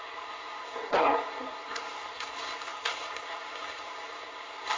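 Handling noises from unpacking a graphics card: one sharp knock on the wooden table about a second in, then a few lighter clicks and rustles as the card in its anti-static bubble bag is picked up.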